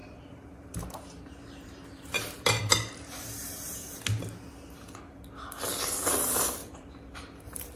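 A metal fork clinking and knocking against a glass bowl of noodle soup while eating, with a longer noisy stretch around five and a half to six and a half seconds in as noodles are slurped. A faint steady hum runs underneath.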